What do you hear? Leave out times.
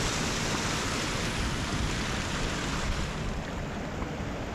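Steady rushing noise with a few faint clicks.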